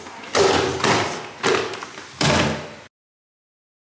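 A hard-shell suitcase bumping down wooden stairs one step at a time, with flip-flop steps: a series of heavy thuds roughly every half second, cut off abruptly about three seconds in.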